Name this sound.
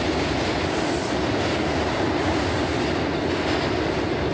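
subway train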